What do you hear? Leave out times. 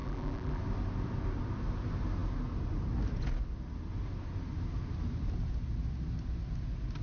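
Mazda Roadster (ND MX-5) inline-four engine running steadily with road noise, heard from inside the open-top cabin.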